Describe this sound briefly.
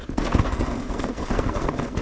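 Mountain bike riding fast down a rough dirt singletrack trail: a steady rumble of tyres and wind, broken by many quick knocks and rattles as the bike hits roots and bumps.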